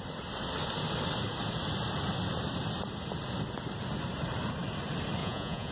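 Steady wash of surf breaking on a beach, with wind buffeting the microphone.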